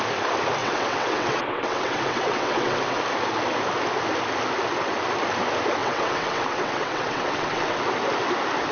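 Shallow river running fast over flat rock in small rapids: a steady rush of water.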